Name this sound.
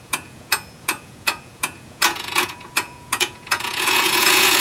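ticking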